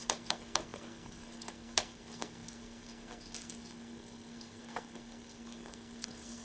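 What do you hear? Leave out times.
Kittens playing: scattered light taps and clicks of paws and a string toy on a wooden floor.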